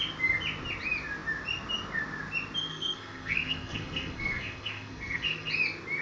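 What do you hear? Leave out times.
Cockatiels chirping: many short, quick chirps, one after another and overlapping, throughout.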